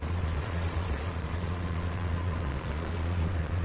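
Steady low hum with an even hiss, the kind of background noise left by machinery or the room. A faint high hiss drops out near the end.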